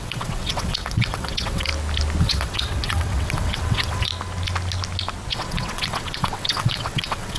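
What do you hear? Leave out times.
A cat lapping water from a bowl, a quick steady run of small clicks from its tongue.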